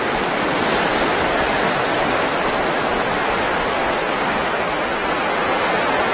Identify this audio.
Soundscapes > Nature
Denmark - Ishøj Strand - Waves
My very first field recording. Taken in December 2025 at Ishøj Strand in Denmark.
denmark, sea, tascam